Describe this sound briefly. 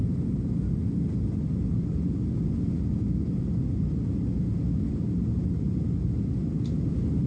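Steady cabin noise of a Southwest Airlines Boeing 737 descending.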